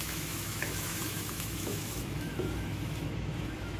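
Onion paste sizzling in desi ghee in a wok as it is stirred with a wooden spatula, with a few light knocks of the spatula against the pan. The paste is being fried to cook off the water it releases.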